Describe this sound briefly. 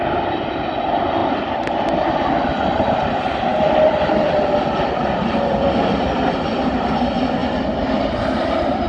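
Boeing 737 MAX jetliner landing, its CFM LEAP-1B turbofans running at approach power.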